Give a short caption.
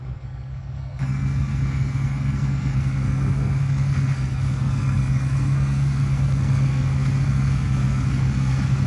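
Holmer self-propelled sugar beet harvester at work: a steady diesel engine drone mixed with the noise of its lifting and conveying gear.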